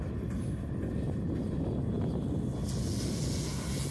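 Norfolk Southern diesel-electric locomotives passing close by, their engines making a steady low rumble. A brighter hiss joins about three seconds in as the second unit draws level.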